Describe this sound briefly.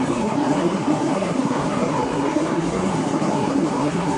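Cab of a DB Class 143 electric locomotive running at speed: a steady rumble of wheels on rail with a steady whine from the locomotive and a few faint ticks.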